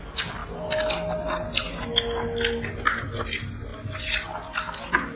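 People eating chicken biryani by hand: chewing and mouth sounds, a run of irregular small clicks.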